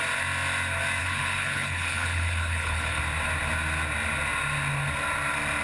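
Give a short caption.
Stock race car engine running hard, heard from inside the cockpit over rattling and road noise.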